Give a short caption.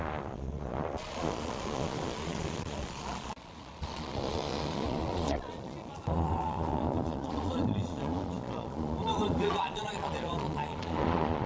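Heavy rain and wind noise on a bike-mounted camera's microphone during a mountain-bike ride through a downpour on wet city streets, with the hiss of tyres on the water-covered road. The sound changes abruptly several times.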